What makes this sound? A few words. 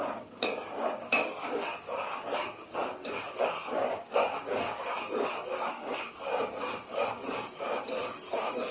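spoon stirring pot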